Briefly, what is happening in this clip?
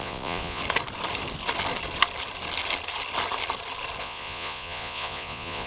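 Mountain bike rolling over a rough dirt trail, heard through an action camera mounted on the bike: a steady rattle and ticking of the bike's parts over the ground, with occasional sharp knocks at bumps.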